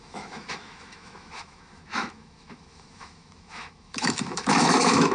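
Small handling knocks and clicks, then about four seconds in a loud, dense metal clatter lasting about a second and a half: a lot of knives spilling out.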